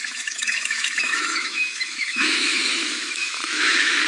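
Murky water trickling and splashing as it is poured into a clear plastic bottle. The pouring grows louder a little past halfway.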